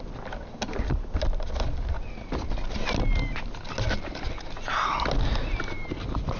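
Handling noise as a camera is moved and set down on a wooden boardwalk bench: a string of knocks and thumps with a rustle about four and a half seconds in. Short, high, falling chirps come and go behind it.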